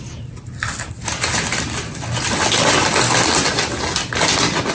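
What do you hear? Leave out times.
Paper burger wrappers crinkling and rustling as they are unwrapped and handled.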